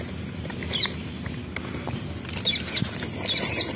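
Small birds chirping, a quick run of several chirps in the second half, over light clicks and crinkles of plastic sachets being handled and torn open.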